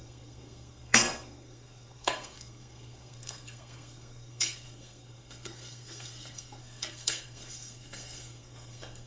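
Stainless steel spoon and pot clinking as milk and vermicelli are stirred, with about five sharp metal knocks, the loudest about one and a half seconds in. Later, lighter clanks come from a steel divided plate being handled, over a low steady hum.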